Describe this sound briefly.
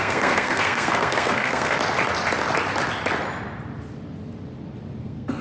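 Audience applauding.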